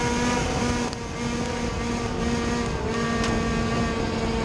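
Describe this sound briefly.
Mini stock dirt-track race car's engine running hard at racing speed, heard from inside the cockpit.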